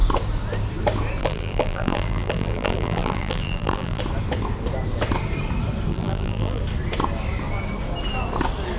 lawn-tennis - Köln, lawn-tennis
several courts at "Tennis Club Lese Grün-Weiß" Cologne, evening, may 29, 2008. - project: "hasenbrot - a private sound diary"